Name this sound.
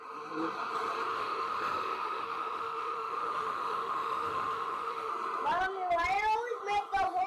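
blender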